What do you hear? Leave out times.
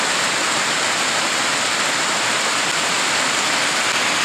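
Creek water cascading over rocks.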